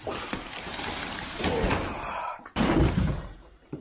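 Cardboard and paper packing rustling as a long metal stabiliser bar is lifted out of its box, with a knock about three seconds in.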